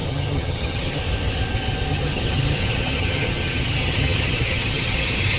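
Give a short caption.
Train passing: a low rumble under a high hiss with faint steady squeal tones from the wheels.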